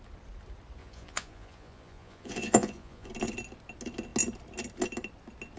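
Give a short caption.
A single click.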